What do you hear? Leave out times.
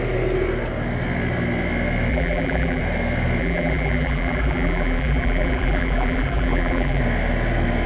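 2010 Bryant Preferred 4-ton central air conditioner's outdoor unit running: a steady hum of the compressor and condenser fan.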